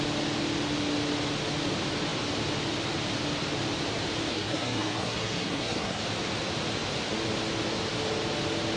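Large waterfall, its falling water making a steady, even rushing noise.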